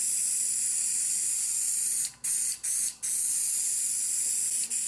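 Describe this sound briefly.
Aerosol spray adhesive hissing from a can as it is sprayed onto a panel: long steady blasts with a few brief breaks.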